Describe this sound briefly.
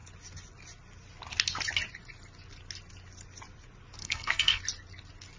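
A domestic duck dabbling its bill in a metal bowl of water, making small wet splashes and drips.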